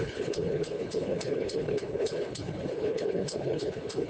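Hydraulic forging press's power unit running steadily, a constant mechanical drone with faint quick ticking over it, while hot leaf-spring steel is worked on the press die.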